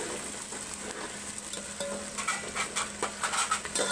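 Sliced onions sizzling as they shallow-fry in oil in a large metal pot, stirred with a metal ladle. The ladle scrapes and clinks against the pot, most busily in the second half.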